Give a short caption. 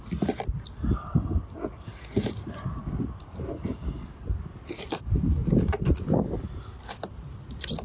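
Knife cutting raw catfish flesh away from the skin and bones on a wooden cutting board.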